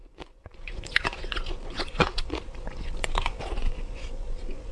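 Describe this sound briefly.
Close-up crunching and chewing of mouthfuls of soft shaved ice, a dense run of crackling crunches.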